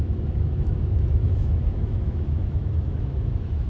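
Wind blowing across the microphone: a steady low rumble.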